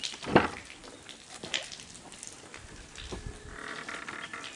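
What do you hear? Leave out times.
Wooden farm gate being unlatched and swung open.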